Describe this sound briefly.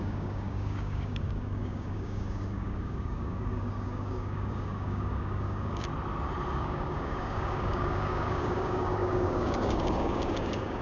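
City street traffic: cars driving past and engines running, swelling as vehicles pass, with a few brief clicks.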